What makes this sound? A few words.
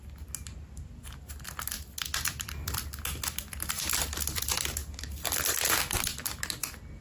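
plastic bag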